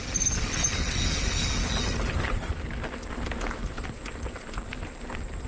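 A mountain bike being ridden over a dirt trail: wind buffeting the microphone as a steady low rumble, with scattered clicks and knocks from the bike rattling over the ground.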